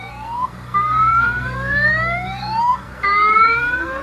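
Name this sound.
siren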